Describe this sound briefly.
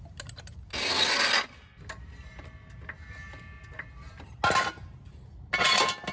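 Hand tools removing a pickup's wheel, a floor jack and a lug wrench working the lug nuts: a run of sharp knocks and clanks.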